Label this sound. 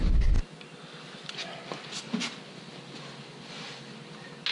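ratchet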